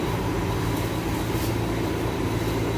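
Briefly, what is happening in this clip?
Steady low hum and drone of a grocery store's background machinery, with a faint thin high tone and a few light clicks.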